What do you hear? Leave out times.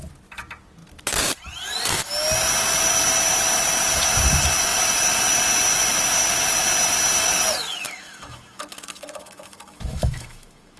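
Evolution metal-cutting chop saw slicing through steel exhaust tubing in two cuts.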